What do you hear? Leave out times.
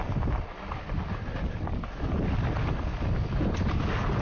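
Wind rushing over an action camera's microphone on a moving mountain bike, mixed with the rumble and scattered clicks of the bike on a rocky dirt trail.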